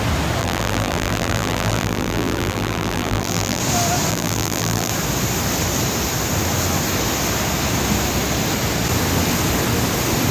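Parvati River rapids: fast white water rushing over boulders in a steady, loud rush.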